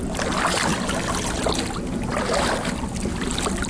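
Hooked trout thrashing at the surface of shallow water, splashing in irregular bursts as it is played in toward the bank.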